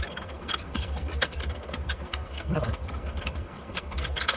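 Hand tools clicking and ticking on the metal of the ATV's rear axle hub, a run of short, irregular clicks.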